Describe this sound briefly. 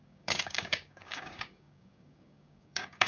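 35mm film cassettes and plastic film canisters being picked up, turned in the fingers and set down among others on a wooden tabletop: light metal and plastic clicks, clacks and rattles in short bursts, with brief pauses between.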